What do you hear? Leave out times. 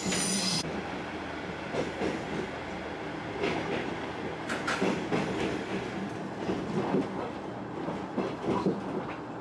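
KiHa 110 series diesel railcar running, heard from behind the cab.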